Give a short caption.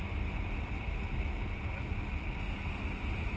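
Jump plane's engine running and wind rushing past the open door, a steady noise heard from inside the cabin.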